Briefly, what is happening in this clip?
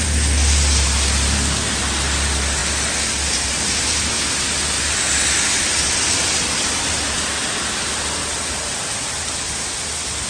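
Heavy rain falling steadily.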